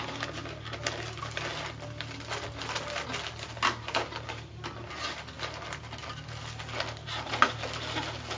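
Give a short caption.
Wide glitter ribbon rustling and crinkling as it is looped and pressed into a plastic bow maker, with many light clicks and taps from the ribbon and fingers against the tool. A steady low hum runs underneath.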